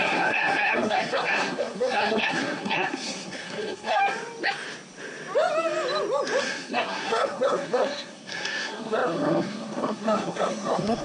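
Dachshunds barking, several dogs yapping in quick runs of short barks that overlap at different pitches, thinning out toward the end.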